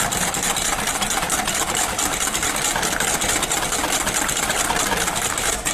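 Wire whisk beating instant custard mix and milk in a stainless steel bowl: fast, rhythmic clicking and scraping of the wires against the metal as the mix starts to thicken.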